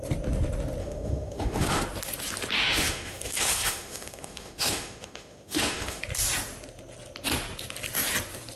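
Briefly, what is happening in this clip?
Glossy slime being pressed, kneaded and stretched by hand, with irregular sticky crackles and pops.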